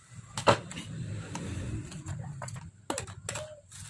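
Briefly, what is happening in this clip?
Handling noise from a laptop and tools being moved on a desk: a series of sharp clicks and knocks.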